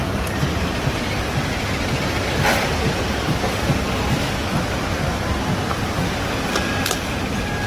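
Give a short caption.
Steady rushing background noise.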